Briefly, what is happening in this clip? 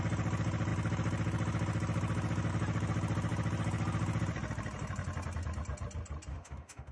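Ford 1600 tractor engine idling steadily through a straight-pipe vertical exhaust stack, just after being started.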